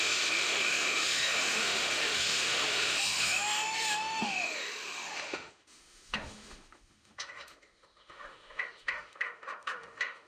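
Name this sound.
angle grinder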